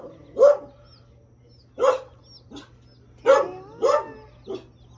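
A dog barking: six short, sharp barks in uneven groups, two near the start, one about two seconds in, then three close together near the end.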